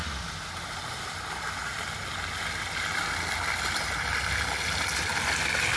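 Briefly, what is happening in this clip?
A 4x4 SUV's engine running as it crawls along a muddy forest track.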